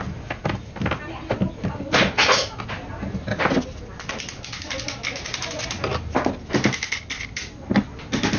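Rusty saw chain being pulled off the guide bar of an old electric chainsaw: metal links clinking and rattling, with knocks from the bar being handled. Dense runs of rattling come about halfway through and again near the end.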